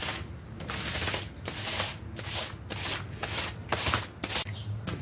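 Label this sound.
squeegee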